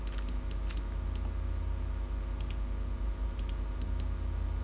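Scattered light computer clicks, a dozen or so at irregular intervals, over a steady low electrical hum.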